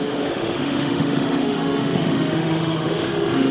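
A steady engine drone with a few even low tones, over a constant background hiss.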